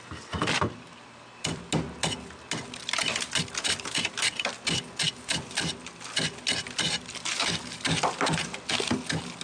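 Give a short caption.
A chisel scraping and chipping at thick ice packed inside a freezer, with the crunch of ice and plastic food bags being worked loose in irregular bursts.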